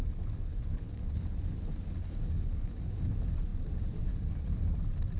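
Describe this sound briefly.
Range Rover Sport driving slowly over a rough, wet gravel track, heard inside the cabin: a steady low rumble of tyres, suspension and engine.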